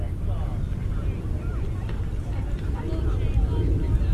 Westside Park, Johnson Rd NW, Atlanta, GA, USA - Greenspace & Playground
Families with children and all the associated sounds, as captured from a park bench. People pass around the bench multiple times, and light wind can be heard. Planes are also present. A low cut was added in post.